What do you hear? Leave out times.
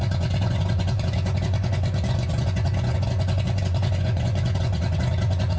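Mercury Pro Max two-stroke V6 outboard idling while flushed on a garden hose.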